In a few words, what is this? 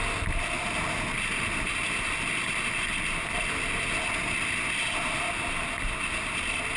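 vehicle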